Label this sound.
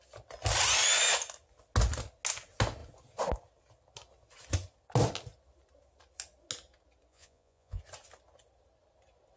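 cordless drill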